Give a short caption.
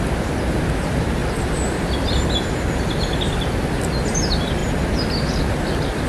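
River water flowing with a steady rushing sound, with birds giving many short, high chirps scattered through it.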